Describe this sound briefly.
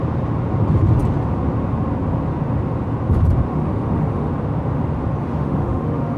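Steady road noise of a car at highway speed heard from inside the cabin: low rumble of tyres and engine, with about half a dozen short thumps spread through it.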